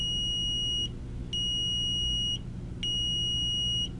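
Arcom Navigator Plus leakage meter sounding three consecutive high-pitched beeps, each about a second long and about a second and a half apart. The three beeps are its buffer alert: a buffer issue, with Wi-Fi or server connection lost and leakage data being stored, that needs attention before data is lost.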